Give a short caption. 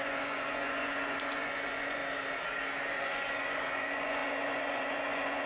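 Handheld heat gun running steadily: a rush of blown air over a steady low hum.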